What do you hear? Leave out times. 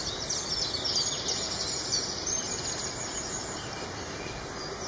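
Several small songbirds singing and calling, with many short phrases and fast trills, over a steady outdoor background hiss.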